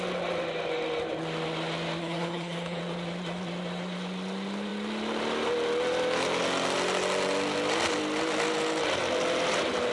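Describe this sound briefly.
Porsche 996 Turbo's twin-turbo flat-six heard from inside the cabin at track speed, over steady wind and tyre noise.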